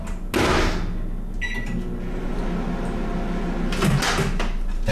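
Built-in microwave oven door shut with a knock about half a second in, followed by a short beep from the keypad and a low steady hum. A few clicks of the keypad buttons being pressed come near the end, setting a short heating time to soften fondant.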